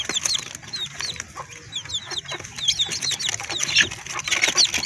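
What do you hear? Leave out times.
A group of young chicks peeping steadily, many short, high, falling chirps overlapping without pause.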